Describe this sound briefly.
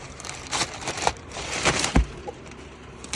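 Handling noises from fabric pieces in plastic packing: rustling and crinkling, broken by several short, sharp knocks and clicks.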